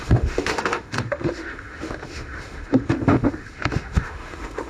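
Footsteps and scattered knocks on a wooden pier deck, with a heavier thump about a third of a second in and a quick cluster of knocks around three seconds in.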